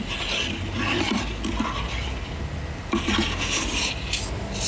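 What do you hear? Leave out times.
A wooden stick stirring melted wax in a metal melting pot, scraping and rubbing against the pot's side, with a few sharp taps where it knocks the metal.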